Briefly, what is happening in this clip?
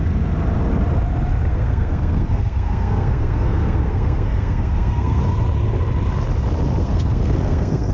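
Racing go-kart engine heard from on board at full race pace, its note climbing slowly along the straights and dropping back into the corners.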